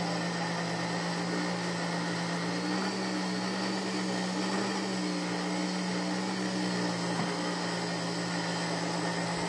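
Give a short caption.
Mallory kitchen blender motor running steadily, blending a liquid batter while flour is added through the lid a little at a time. Its hum steps slightly up and down in pitch a few times as the load changes.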